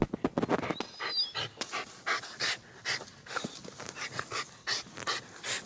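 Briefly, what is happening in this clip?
A dog panting quickly in short, even breaths, close to the microphone.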